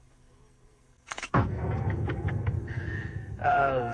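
A faint hum, then a sudden loud rumbling noise starting about one and a half seconds in. A steady high tone joins it, and a falling, voice-like pitched sweep comes near the end.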